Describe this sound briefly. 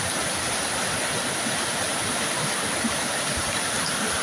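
Flood-swollen brook rushing and splashing in a steady torrent of floodwater.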